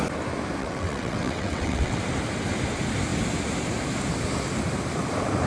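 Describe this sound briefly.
Ocean surf breaking and washing over a rocky shoreline and tide pools, a steady rush of water that swells and eases as the waves come in.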